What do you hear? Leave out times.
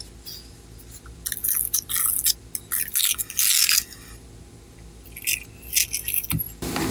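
Sticky pink glitter slime being peeled and scraped off a plastic tray.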